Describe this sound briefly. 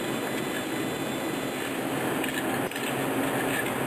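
Steady, fan-like noise of running laser-cutting machinery in a metal shop.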